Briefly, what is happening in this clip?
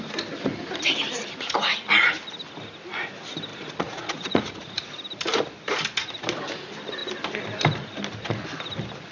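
Crickets chirping in short repeated trills, a night-time effect, over scuffing footsteps, knocks and rustling as two people creep along a shingled roof.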